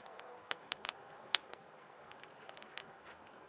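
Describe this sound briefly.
Wood campfire crackling.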